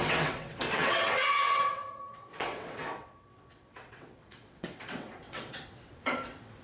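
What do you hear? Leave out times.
A large metal sheet scraped and set down onto a metal welding cart's slatted top.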